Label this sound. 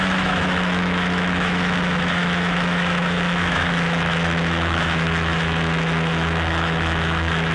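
aircraft engine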